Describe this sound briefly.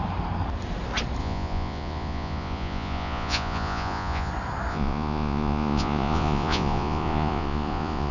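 Steady outdoor rumble of wind and road traffic, with a few sharp ticks scattered through it.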